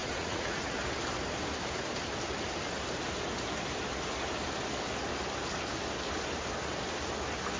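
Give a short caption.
Heavy rain falling steadily, hissing on a paved courtyard, with runoff pouring off the edge of a covered walkway's roof and splashing onto the wet pavement.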